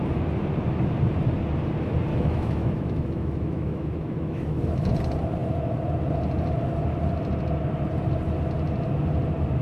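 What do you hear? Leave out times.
Engine and road noise inside a moving coach bus: a steady low rumble with a thin whine on top.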